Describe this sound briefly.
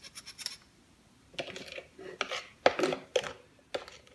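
Small fine-mesh metal tea strainer tapped and shaken over a bowl, a faint rapid scratchy ticking as cornstarch sifts through the mesh.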